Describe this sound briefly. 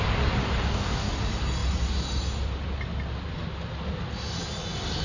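A steady low rumble in the background.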